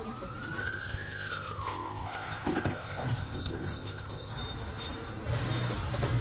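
Wailing siren, its pitch rising and falling slowly once and then holding a steady high tone for several seconds.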